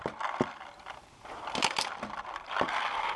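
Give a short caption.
Paintball markers firing sharp pops in quick runs of two to five shots, repeated through the whole stretch, with paintballs smacking against the wooden bunkers.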